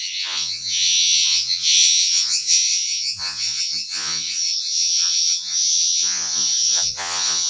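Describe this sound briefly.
Swiftlet calls: a loud, dense, unbroken high twittering chatter, with a few faint knocks underneath.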